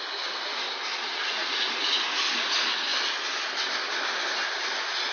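Covered hopper cars of a freight train rolling past close by: a steady noise of steel wheels on rail.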